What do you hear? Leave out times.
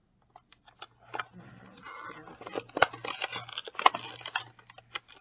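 Fingers and nails picking and scratching at the packing tape on a cardboard card box: a rapid, irregular run of sharp clicks and ticks.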